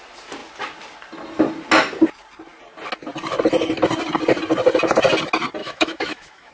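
A steel straight edge is set down on a wooden workbench with a metallic clatter about one and a half seconds in. After that comes a quick run of short scraping strokes: a finely set block plane shaving the high spots off the wooden sole of a coffin smoother to flatten it.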